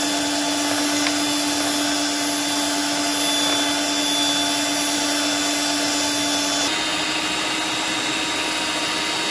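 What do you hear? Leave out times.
Electric hand mixer running steadily, its two beaters whipping marshmallow mixture in a glass bowl until it thickens to ribbon-like peaks.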